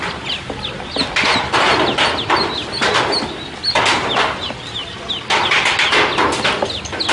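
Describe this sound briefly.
A group of newly hatched ducklings peeping continuously.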